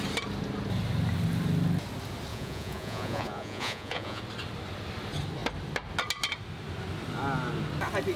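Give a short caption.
Sharp taps and knocks, in irregular clusters, from a dough-stick vendor's tools striking a floured table as he shapes and cuts the dough.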